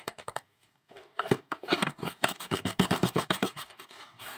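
Hands handling and gripping a rigid plastic jug lid: a few sharp plastic clicks, a short pause, then a run of dense, irregular clicking and scraping from about a second in.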